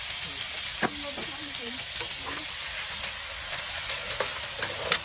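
Oil sizzling steadily with red chilies in a frying pan, while a metal ladle stirs and clicks against the pan: once about a second in, then several times near the end.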